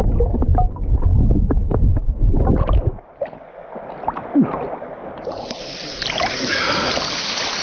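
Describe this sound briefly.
Water sloshing and gurgling around a camera held at the waterline, its microphone dipping in and out of the water: muffled rumbling broken by sudden thumps and cut-outs.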